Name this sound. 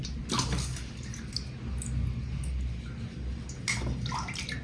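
water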